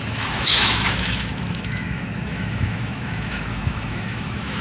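Fertilizer granules shifting in a metal pan: a short rustling swish about a second in, then faint rustling.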